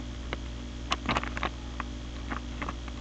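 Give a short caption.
Plastic CD case handled in the hands.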